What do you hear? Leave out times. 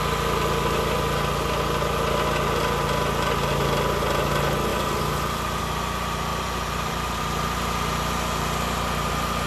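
Rayco RG 1625 stump grinder's air-cooled gasoline engine running steadily, not cutting, with a steady high tone over the engine note.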